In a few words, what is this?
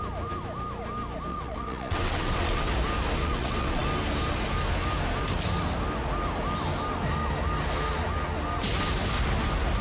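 siren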